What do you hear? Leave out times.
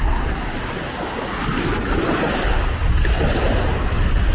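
Sea waves breaking and washing up the beach.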